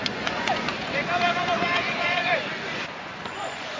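Voices shouting across a football pitch, with one long drawn-out call from about a second in to two and a half seconds. A few sharp taps come in the first second.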